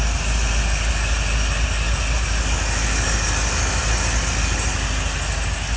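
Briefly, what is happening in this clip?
ProCharger-supercharged V8 of a C7 Corvette catching and flaring to a high idle.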